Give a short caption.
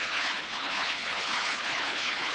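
Steam locomotive working hard as it approaches, its exhaust beats chuffing out in a rough repeated rhythm and growing gradually louder.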